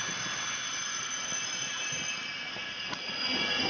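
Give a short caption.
PKP Intercity passenger coaches rolling past, their wheels making a steady rumble on the track.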